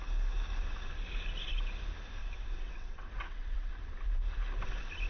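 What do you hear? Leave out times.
Wind buffeting the microphone while skiing downhill, with the hiss and scrape of skis sliding over packed snow.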